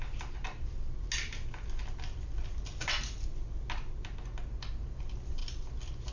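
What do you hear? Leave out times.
Scattered small clicks and taps of a Torx T4 precision screwdriver working the tiny screws out of a laptop's bottom cover, with an occasional sharper click, over a steady low hum.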